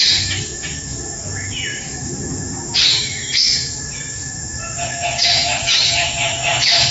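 Small birds chirping: about eight short, high calls at irregular intervals, some sliding down in pitch, over a quiet background.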